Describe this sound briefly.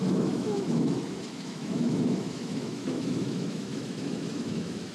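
Thunder rumbling over heavy rain.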